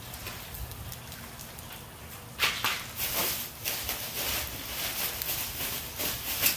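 Ice cubes crackling and popping irregularly as they melt on top of the hot crawfish boil, starting about two and a half seconds in.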